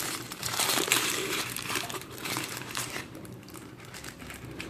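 Thin white protective wrapping crinkling and rustling as it is pulled off a small glass lens by hand, busiest in the first three seconds and fading after.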